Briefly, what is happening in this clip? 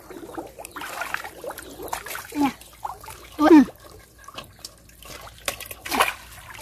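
Shallow muddy water sloshing and splashing in irregular bursts as hands grope through the water and mud for fish.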